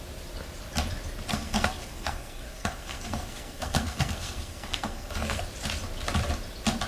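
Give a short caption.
Bengal kitten clawing at a sisal-rope scratching post and batting at a toy dangling beside it: irregular scratchy clicks and taps, some louder than others.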